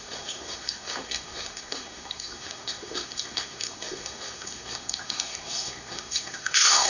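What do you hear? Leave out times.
Close-miked mouth sounds of eating panipuri: faint chewing.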